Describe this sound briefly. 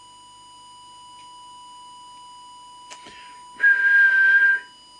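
A steady, pure test tone from an audio oscillator, of the kind used to set an FM CB radio's deviation.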